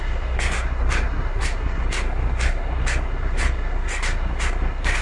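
Heavy truck's diesel engine running steadily at idle, with crunching footsteps on gravel about twice a second.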